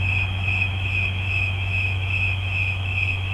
neoscenes: night peepers on the road
CO, USA